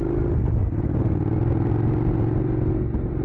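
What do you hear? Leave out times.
Honda NC700's 670 cc parallel-twin engine running under way on the motorcycle, its pitch rising and falling as the throttle opens and closes.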